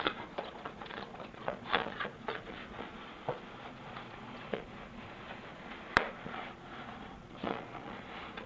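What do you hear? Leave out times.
A cardboard model-kit box and its packaging being handled and opened: scattered irregular taps, scrapes and flaps of cardboard.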